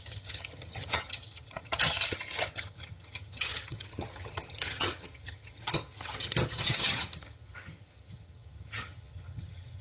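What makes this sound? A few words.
tearing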